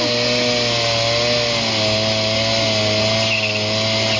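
Moped's two-stroke engine held at high revs in a burnout, the rear tyre spinning on the mat. The buzz stays steady, its pitch wavering slightly.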